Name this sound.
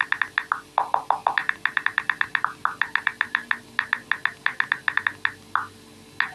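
phone keyboard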